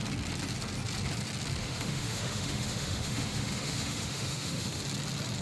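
Steady road noise inside a car driving on a wet highway in heavy rain: a low engine and tyre hum under an even hiss of tyre spray and rain on the car.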